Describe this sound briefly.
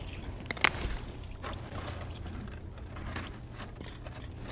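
Scattered crunching and scraping as the angler shifts on snowy ice and handles his gear.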